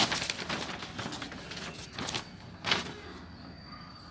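A sheet of paper being handled and laid flat, rustling: a loud rustle right at the start lasting about a second and a half, then two short rustles around two and three seconds in.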